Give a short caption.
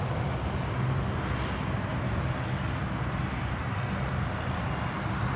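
Airliner engines running at taxi power: a steady drone with a low hum beneath it.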